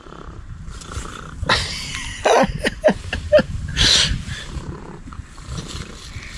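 A domestic cat purring close by, a steady low rumble. A few sharp short taps and rustles come about one and a half to three and a half seconds in.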